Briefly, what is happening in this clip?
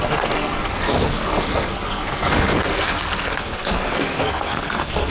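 Mercedes G-Class crawling slowly over rock and loose stone: tyres crunching over gravel, with many sharp clicks and knocks of stones under the wheels over a low engine hum.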